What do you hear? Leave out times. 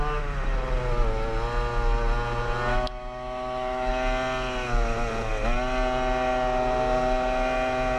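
Yamaha KT100 100cc two-stroke kart engine at speed.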